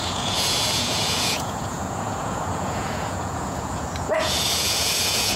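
A sub-ohm vape (VooPoo Drag Mini with UForce T2 tank) drawn on with a soft hiss of air through the coil, then a long exhaled breath of vapor, also hissing. About three and a half seconds in there is a short, loud yelp that falls in pitch.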